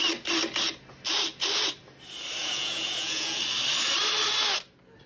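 Cordless drill with a step bit cutting a half-inch hole through a plastic ATV dash panel: several short trigger bursts, then one steady run of about two and a half seconds that stops suddenly as the bit breaks through.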